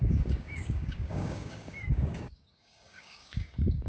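Hands working dry garden soil around seedlings, soft scraping, rustling and dull taps, with two short faint bird chirps about a second apart. The sound drops almost to nothing for about a second after two and a half seconds.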